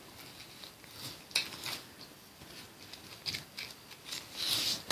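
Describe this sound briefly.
A cat nibbling and crunching a Wotsit cheese puff. There are faint scattered crunches.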